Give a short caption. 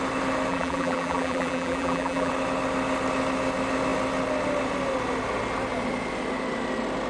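Engine of the bungee crane idling steadily, a constant hum with a whine that bends slightly in pitch now and then, as the jumper is lowered.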